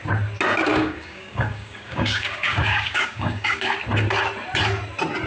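Metal spoon stirring a thick, wet chili sauce with chopped potato in a wok-shaped iron pan: repeated strokes of the spoon scraping the pan and the sauce sloshing.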